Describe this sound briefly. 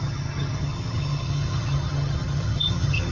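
Road traffic: cars and trucks driving by with a steady low rumble.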